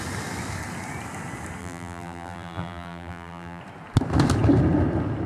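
Steady wash of surf, then a sudden loud firework bang about four seconds in, followed by a quick crackle and about a second of rumbling echo.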